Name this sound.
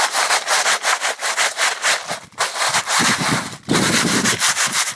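scraping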